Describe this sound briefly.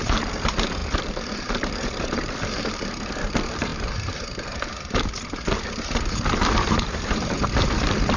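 2021 Giant Reign Advanced Pro 29 mountain bike riding over slickrock and packed dirt: tyre rumble with frequent clicks, knocks and rattles from the bike.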